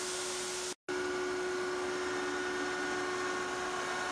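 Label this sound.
air compressor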